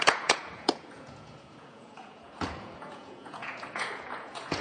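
Sharp clicks of a table tennis ball striking bats and table: a few quick ones near the start, then a quieter gap, with single clicks midway and near the end.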